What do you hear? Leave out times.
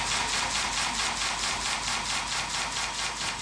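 Soundtrack sound piece.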